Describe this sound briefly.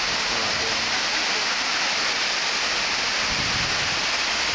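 Bisheh Waterfall's many streams cascading down a cliff into a pool: a steady rush of falling water.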